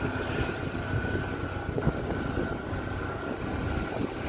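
Engine and road noise heard inside a moving Suzuki hatchback taxi: a steady low rumble with a thin steady high tone running through it.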